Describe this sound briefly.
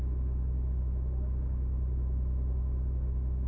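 A sailing clipper's inboard engine runs steadily under way with its sails furled, giving a low, even hum.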